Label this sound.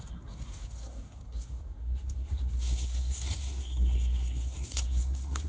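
wind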